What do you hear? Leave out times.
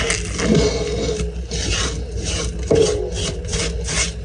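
Fingers scraping sticky sourdough dough from the inside of a ceramic mixing bowl in quick, repeated rasping strokes.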